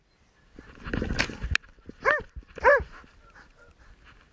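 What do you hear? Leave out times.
Hunting dog barking in short, repeated barks, heard close up through a camera on its own collar.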